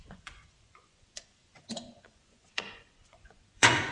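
Irregular, scattered clicks and knocks, with a louder knock that rings on briefly near the end.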